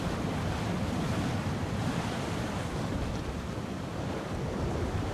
storm sea close
Heavy wind recorded at the coast of western Norway